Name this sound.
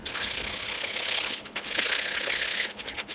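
disc sander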